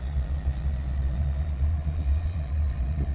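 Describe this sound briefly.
Norfolk Southern diesel freight locomotives passing, a steady low engine rumble with wheels rolling on rail and thin high tones that drift slowly up and down.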